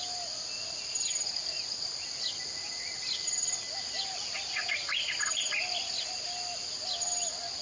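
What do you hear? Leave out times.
Lakeside chorus of crickets and frogs.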